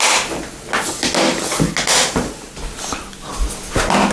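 Plastic clip-lock food containers being handled on a steel worktop: several sharp plastic clicks and knocks as the lid is clipped shut and an empty plastic box is set down.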